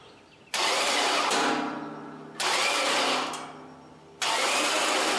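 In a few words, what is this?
hoist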